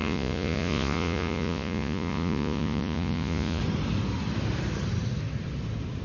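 Motorcycle engine running while riding along the road.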